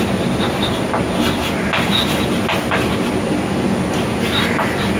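Chalk writing on a chalkboard: scratchy strokes and a few sharp taps of the chalk against the board. The loudest taps come about two seconds in and just before three seconds.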